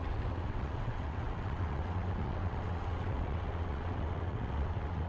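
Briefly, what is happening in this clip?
Road traffic with heavy trucks going by.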